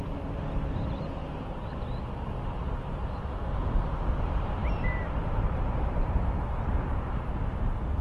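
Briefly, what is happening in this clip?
Steady low outdoor rumble.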